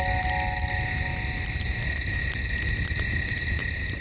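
Crickets chirping at night, short chirps repeating two to three times a second over a steady high insect trill.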